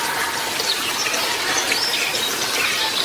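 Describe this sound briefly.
Steady background hiss, with short, high chirps scattered through it.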